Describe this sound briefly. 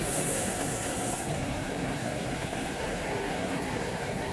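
TLK passenger train carriage running on the rails, heard from the carriage window: a steady rumble and rush of wheels on track.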